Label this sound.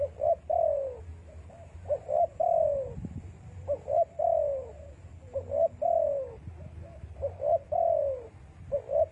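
dove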